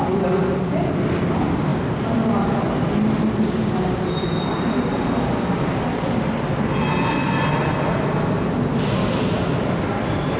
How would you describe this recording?
Sound of tourists in upper cloister of St Jerome's Monastery in Lisbon. Recorded with a handheld Tascam Dr-05